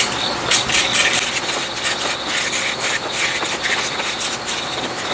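Small blade scraping the enamel insulation off the ends of copper winding wire, a run of short, irregular scraping strokes, with insects chirping steadily in the background.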